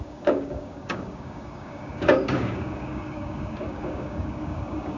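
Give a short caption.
Caterpillar Twenty-Two crawler tractor's four-cylinder gasoline engine being started by hand crank.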